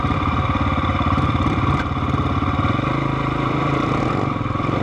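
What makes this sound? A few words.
ATV engine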